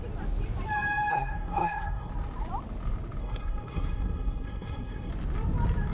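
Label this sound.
vehicle horn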